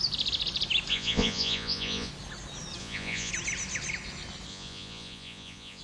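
Small birds singing, a busy mix of rapid high chirps and trills that fades away about six seconds in, with one soft knock about one and a half seconds in.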